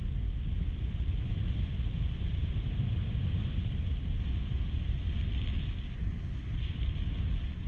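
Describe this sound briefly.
Wind rushing over the microphone of a camera carried by a paraglider pilot in flight.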